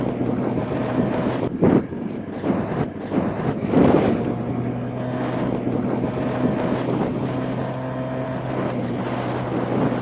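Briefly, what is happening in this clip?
Motorbike engine running at a steady cruising speed, with wind rushing over the microphone.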